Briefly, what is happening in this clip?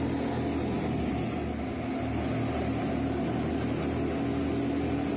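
Wheat threshing machine running steadily, a constant loud mechanical drone over a low engine hum.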